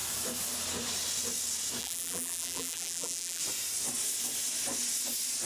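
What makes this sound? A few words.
steam locomotive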